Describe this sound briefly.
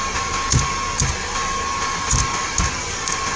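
Computer keyboard keys clicking one at a time, slowly and unevenly, as a short file name is typed.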